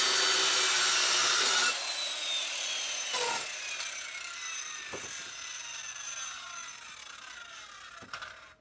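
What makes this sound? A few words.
circular saw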